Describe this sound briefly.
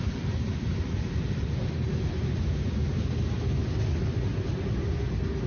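Freight cars of a manifest train rolling past close by: a steady low rumble of steel wheels on the rails.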